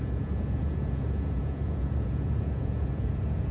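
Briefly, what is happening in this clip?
Helicopter in flight, heard from inside the cabin: a loud, steady drone of rotor and engine noise, with a faint steady high whine above it.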